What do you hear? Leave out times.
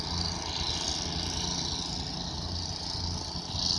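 Diesel switcher locomotive's engine running as it comes slowly closer, a steady low hum growing gradually louder.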